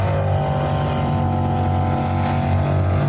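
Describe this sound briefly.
Drag-car engine held at steady high revs through a tyre-smoking burnout.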